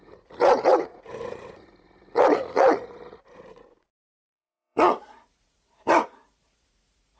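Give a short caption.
A dog barking in short, sharp barks.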